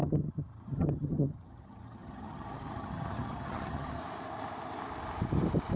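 Carryall utility golf cart running steadily as it drives along. Gusts of wind rumble on the microphone near the start and again near the end.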